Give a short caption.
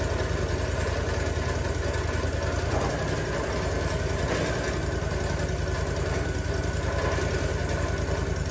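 An engine running steadily, its note shifting slightly a few times.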